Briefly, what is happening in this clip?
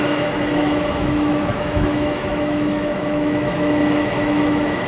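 Boeing 747-400's four jet engines running at taxi power: a steady whine over a broad rushing drone.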